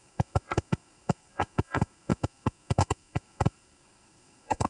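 A run of about twenty light, irregular clicks, like computer clicking at a desk, with a pause of about a second before a few more near the end.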